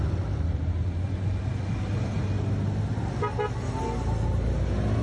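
Honda Gold Wing touring motorcycles passing at close range, their engines running with a steady low drone. A horn gives two short toots a little past halfway, and an engine climbs in pitch just after.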